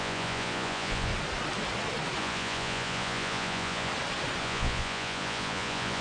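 Waterfall cascade pouring over rock right next to the microphone: a steady, loud rush of water, with a few brief low thuds.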